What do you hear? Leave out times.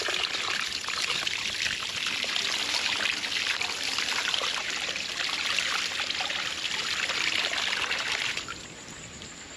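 Tap water running and splashing into a terracotta bowl of rice as it is washed by hand, with the cloudy rinse water poured off over the bowl's rim onto the ground.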